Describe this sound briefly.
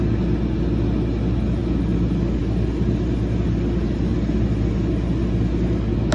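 Steady low rumble of background noise.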